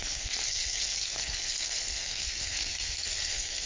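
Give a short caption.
Flour-coated chicken pieces deep-frying in hot oil in a large kadai.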